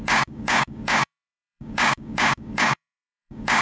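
Hand claps in sets of three, about 0.4 s apart, each set followed by a short silent gap: two full sets and the start of a third, eight claps in all.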